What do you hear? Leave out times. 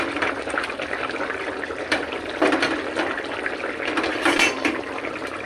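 Metal spatula scraping and clanking against an iron kadai as it stirs a curry, with a steady sizzle and bubbling between strokes.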